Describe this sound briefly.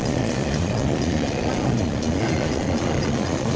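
Double-stack container well cars rolling past at a steady speed, with a continuous loud rumble of steel wheels on rail and clattering clicks as the wheels cross rail joints.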